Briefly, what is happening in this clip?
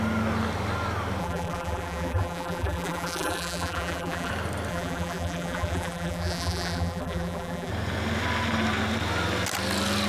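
Steady low rumble of a JR Hokkaido DF200 diesel locomotive's engine running at a distance.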